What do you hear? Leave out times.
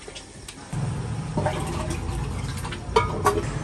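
A ladle scooping and pouring broth, with a few sharp metal clinks against the pot.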